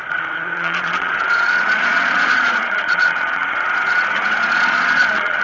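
Mitsubishi Lancer Evolution X rally car's turbocharged four-cylinder engine heard from inside the cabin. It pulls hard out of a corner, rising in pitch, drops back at a gear change about halfway, then climbs again, with a steady high whine over it throughout.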